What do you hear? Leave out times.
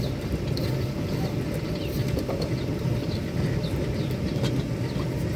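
Outdoor ambience: a steady low rumble, with small birds chirping faintly and a few sharp clicks.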